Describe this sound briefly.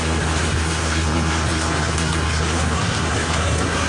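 Parlour milking machines running on the cows: a steady low hum with an even hiss over it and faint scattered clicks.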